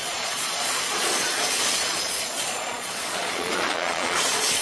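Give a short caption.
Loaded freight wagons of a pulp train rolling past close by. Steel wheels rumble and rattle on the rail.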